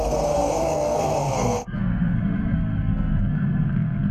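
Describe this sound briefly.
Polaris RZR 800 side-by-side's twin-cylinder engine running under way, its pitch rising and falling with the throttle.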